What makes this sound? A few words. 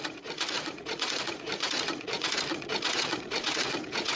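cutting machine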